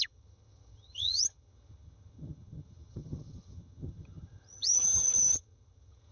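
Handler's shepherd's whistle giving commands to a working border collie driving sheep. There are three sharp, high-pitched whistles: a short one that rises and then swoops down, a quick rising one, and later a longer held note.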